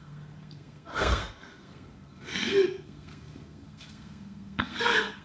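A person breathing heavily close to the phone's microphone: three loud breaths spread over a few seconds, the middle one with a short voiced catch, over a faint steady low hum.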